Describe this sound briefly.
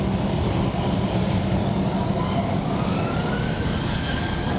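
Airbus A320's twin jet engines spooling up to takeoff thrust.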